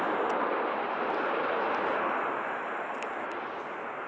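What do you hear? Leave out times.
Jet noise from a formation of nine BAE Hawk jets flying overhead.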